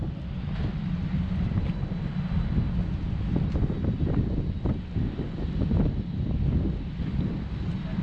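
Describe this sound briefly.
Wind buffeting the microphone on the open deck of a moving river boat, a constant low rumble.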